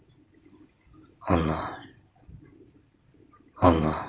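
A voice giving a short, falling, sigh-like cry twice, about two and a half seconds apart.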